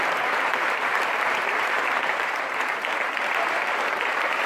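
A large theatre audience giving a standing ovation: dense, steady applause from hundreds of people clapping at once, with a few voices faintly mixed in.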